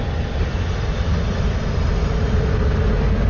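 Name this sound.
diesel locomotive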